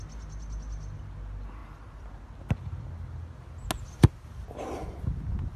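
Football being kicked: a few sharp knocks, the loudest a hard strike a little after four seconds in, over a low wind rumble on the microphone.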